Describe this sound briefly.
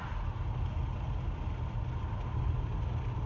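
Steady low road rumble of a moving car, heard from inside the cabin.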